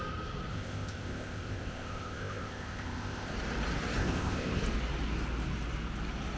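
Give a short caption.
Busy city street traffic: a steady rumble of engines and tyres.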